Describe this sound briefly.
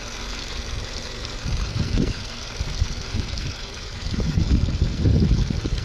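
Subaru FB20 2.0-litre flat-four engine idling steadily, heard up close in the open engine bay.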